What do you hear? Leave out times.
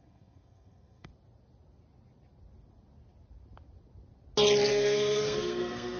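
Outdoor summer ambience of wind rumbling on the microphone with a steady high insect buzz.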